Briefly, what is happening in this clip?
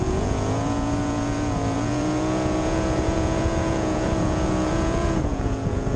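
A 410 sprint car's V8 engine running hard at racing speed, heard from the cockpit.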